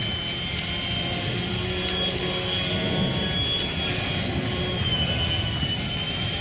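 Aeroworks Su-31 radio-controlled aerobatic model plane flying overhead, its motor and propeller giving a steady high whine that dips slightly in pitch about five seconds in.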